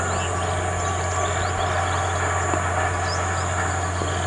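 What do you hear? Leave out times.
Steady outdoor background noise with a constant low hum and scattered faint bird chirps.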